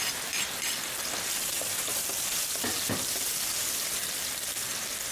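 Chopped garlic and shallots sizzling in hot oil in a stainless steel pot while a metal ladle stirs them. Scattered crackles swell into a steady hiss about a second in, which then slowly eases. About halfway through, the ladle knocks twice against the pot.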